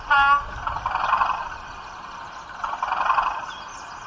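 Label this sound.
model locomotive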